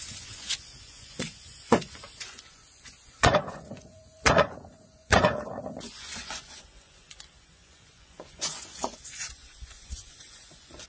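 Garlic cloves crushed under the flat of a cleaver on a wooden board, a palm slapping down on the blade: a few sharp smacks about a second apart around the middle, with a short ringing tone under them, among quieter handling clicks and rustles.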